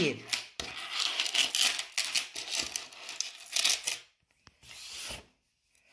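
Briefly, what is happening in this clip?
Handling noise.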